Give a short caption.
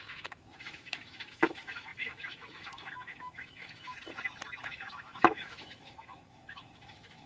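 Light handling clicks and taps of a plastic practice hand and its nail tips being fitted.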